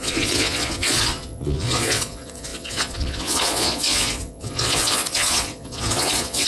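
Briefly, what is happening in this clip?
Hands kneading and squeezing a large mass of fluffy slime mixed with glitter, sequins and beads in a glass dish: a continuous run of irregular wet crackles and pops, with louder clusters as the slime is folded and pressed.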